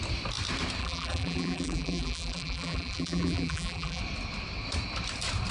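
Saw chain links clicking and rattling against the guide bar as a chain is worked into the bar groove by hand. The clicks are light and irregular, a few louder ones standing out about one and a half and two and a half seconds in.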